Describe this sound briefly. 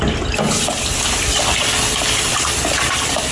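Kitchen tap running into a sink while a container is rinsed out under it, with a few light knocks.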